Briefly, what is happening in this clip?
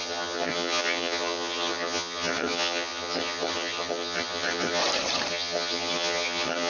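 Mutton curry bubbling in a pot covered with a clay lid, with scattered sharp clicks and knocks.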